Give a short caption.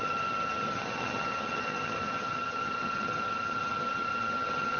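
Electric drive motor of a bench test rig running at speed, a steady high-pitched whine with a few overtones over a low hum.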